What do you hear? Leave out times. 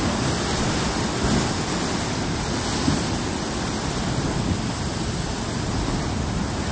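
Heavy ocean surf surging into limestone chasms and blowholes, with wind buffeting the microphone, and several heavier surges swelling up through the noise.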